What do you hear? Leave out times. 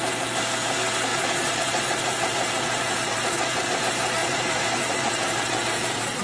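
A metal lathe running under power.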